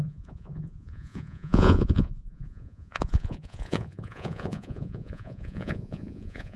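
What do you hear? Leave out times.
Knocks, clicks and rattles of a fish and fishing tackle being handled on a small wooden boat's deck.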